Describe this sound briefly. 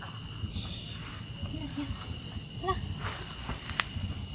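Crickets chirping steadily and continuously.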